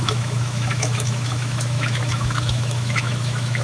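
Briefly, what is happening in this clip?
Wort trickling out of a cooler mash tun's spigot as the mash is drained, over a steady low hum with a few faint clicks.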